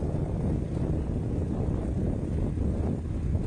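Steady low rumble of a boat on the river, with wind buffeting the microphone.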